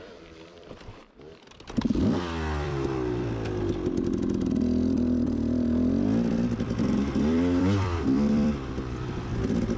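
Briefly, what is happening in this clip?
Off-road vehicle engine being ridden, its revs rising and falling.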